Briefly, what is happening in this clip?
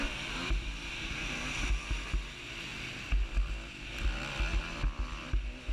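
Husqvarna TC250R motocross bike's engine revving up and down as it is ridden hard around a dirt track, with heavy wind buffeting on the helmet-mounted microphone.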